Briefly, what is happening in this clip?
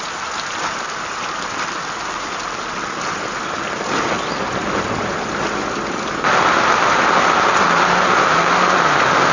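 Steady rain falling on leafy plants, an even hiss of drops. Its loudness steps suddenly up and down a few times, quieter stretches alternating with louder ones.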